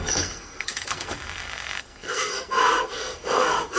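A door's knob and latch clicking as it is turned and the door is opened, then a man gasping several times in short breaths.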